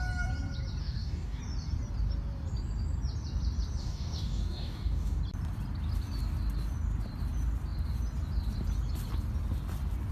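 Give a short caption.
Outdoor ambience: a steady low wind rumble on the microphone.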